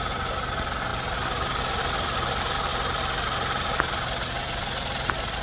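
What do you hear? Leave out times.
Kia Morning's Kappa DOHC gasoline engine idling steadily, heard with the hood open.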